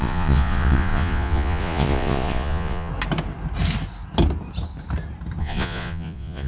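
Plastic A-pillar trim panel of an Isuzu D-Max being worked into place by hand: rubbing and scraping against the pillar and windshield edge, then a few sharp light taps and clicks.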